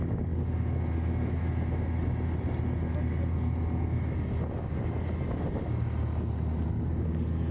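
Snowmobile engine running at a steady cruising speed, heard from on board while riding.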